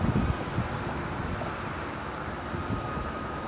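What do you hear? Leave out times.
Outdoor motor vehicle noise.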